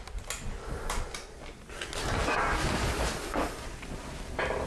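Triple-square socket and bar being worked on a cylinder-head bolt to loosen it: a few light metal clunks and scrapes, the sharpest about three and a half seconds in.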